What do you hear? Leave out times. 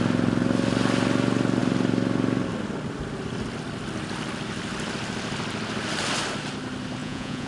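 A wheeled amphibious boat's engine running steadily as it drives into the sea, with water and wind noise.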